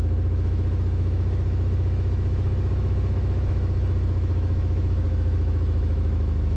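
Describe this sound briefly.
A car driving slowly along a dirt road, heard from inside the cabin: a steady low engine and road rumble.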